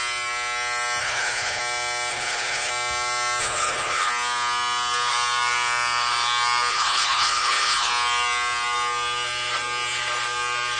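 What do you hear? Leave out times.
Electric hair clippers running with a steady buzz as they cut hair.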